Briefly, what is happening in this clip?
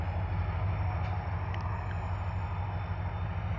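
Diesel locomotives running with a steady low rumble as they move off down the track.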